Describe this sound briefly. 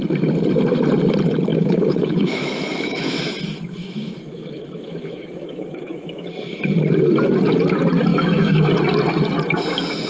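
Scuba diver breathing through a regulator underwater.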